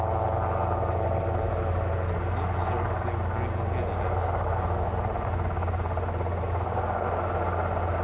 world superbikes 2004 ... superbikes superpole ... one point stereo mic to minidisk ...
Longfield, UK, 31 July, 16:00